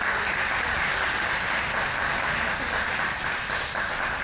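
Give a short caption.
Audience of parents and children applauding with many hands clapping together.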